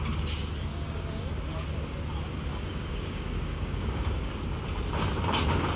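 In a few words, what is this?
bus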